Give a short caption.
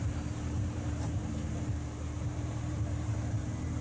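Sports car engine running steadily at low revs with a deep rumble, without revving.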